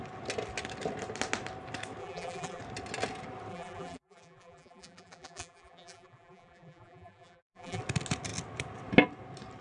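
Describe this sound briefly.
Small serrated kitchen knife cutting vegetables by hand (tomato, green chilli, peeling ginger): irregular small clicks and scrapes of the blade through the vegetables and against a steel plate, over a steady background hum.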